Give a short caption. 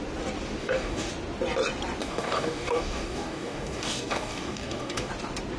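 Wooden plates of sawo and sono wood being handled and set down on a rattan placemat: scattered light taps and clicks of wood on wood.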